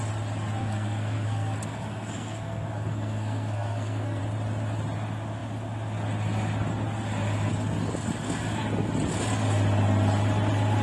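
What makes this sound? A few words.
combine harvester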